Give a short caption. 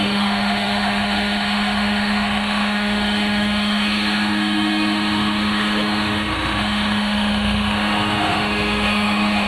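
Small homebuilt Nolan coaxial helicopter running at lift-off power: steady engine and rotor noise as it lifts off the grass, hovers and flies away. The engine note shifts slightly up and down as the power changes.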